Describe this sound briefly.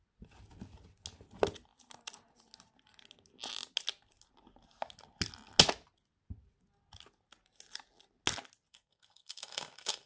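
Clear plastic shrink-wrap being torn and peeled off a cardboard product box, crackling and crinkling.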